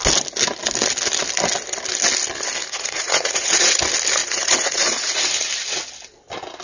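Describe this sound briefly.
Plastic shrink-wrap being torn and peeled off a DVD case.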